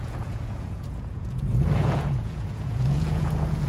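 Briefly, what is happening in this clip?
Hummer H2's V8 engine pulling away over rough gravel and mud.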